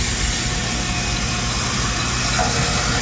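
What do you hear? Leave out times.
Heavy road vehicle's engine running steadily with a low drone, over a constant hiss of rain on wet pavement.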